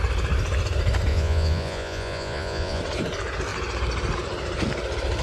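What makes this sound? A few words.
engine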